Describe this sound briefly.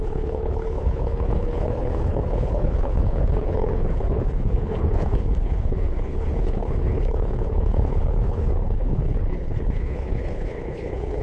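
Racing engine heard onboard at race pace, its pitch climbing and dropping again and again as it accelerates and slows through corners, over a heavy low rumble.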